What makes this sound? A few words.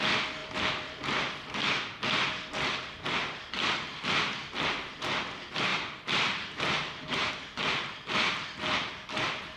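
wooden sticks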